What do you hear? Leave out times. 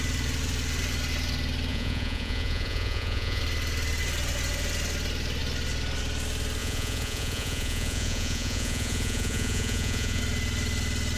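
Ashok Leyland Dost CNG light truck's engine idling steadily, heard through the open engine cover in the cab.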